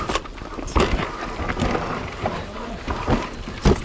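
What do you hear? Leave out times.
Electric mountain bike ridden along a dirt forest trail: tyres rolling and the bike rattling over bumps, with wind rumbling on the handlebar-mounted microphone, the noise rising and falling unevenly.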